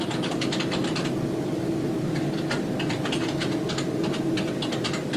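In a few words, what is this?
clicks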